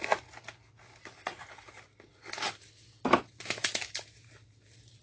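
Small cardboard box of jello mix being torn open and its paper packet handled: several short bursts of tearing and crinkling, the loudest about three to four seconds in.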